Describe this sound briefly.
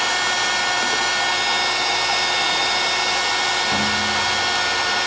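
Handheld craft heat gun running steadily, blowing hot air onto a sticker on a ceramic bowl to soften its adhesive: an even rush of air with a thin steady motor whine.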